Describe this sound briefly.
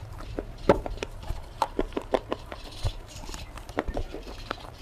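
Thin, layered slate slabs cracking and crunching as they are snapped apart: a run of sharp, irregular snaps and crackles at uneven intervals.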